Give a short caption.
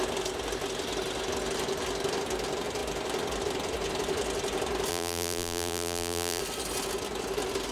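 Hydraulic pump of a 1/14-scale Lesu ET30H RC wheeled excavator running with a steady mechanical whine as the machine digs.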